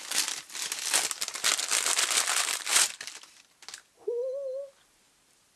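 Advent calendar wrapping crinkling as a small parcel holding a mini skein of yarn is unwrapped by hand, for about three and a half seconds. A brief hummed voice sound follows, rising then level, about four seconds in.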